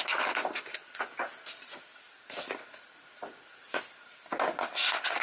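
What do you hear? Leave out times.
A small plastic parts bag and a paper instruction manual being handled: irregular bursts of rustling and crinkling as pages are turned, with a few sharp snaps.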